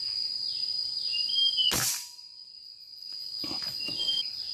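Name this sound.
gunshot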